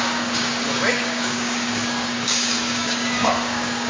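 A single sharp metal clank from the cable machine's weight stack about halfway through, over a steady low hum.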